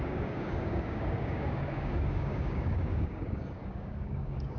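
Steady road and engine noise heard from inside a moving car, with wind rumbling on the microphone.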